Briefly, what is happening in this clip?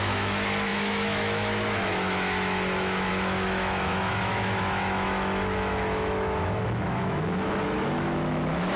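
Supercharged V8 of a Ford Shelby GT500 drag car running steadily.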